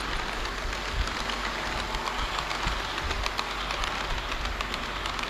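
HO-scale model diesel railcar train running along the track close by, its wheels clicking over the rail joints in a steady rattling run.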